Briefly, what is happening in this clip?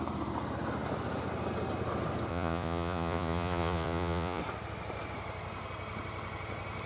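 Honda Pioneer 1000 side-by-side on rubber tracks, its engine running.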